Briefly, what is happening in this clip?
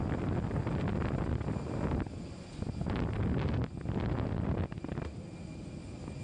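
Loud aircraft noise on an airport apron: a continuous rushing roar with a faint steady high whine running through it, swelling and dipping as the phone moves, with wind buffeting the microphone.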